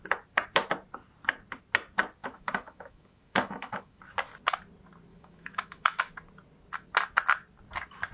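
Irregular hard plastic clicks and clacks, sometimes several in quick succession, as 3D-printed PLA gears are handled and snapped onto a printed gearbox housing.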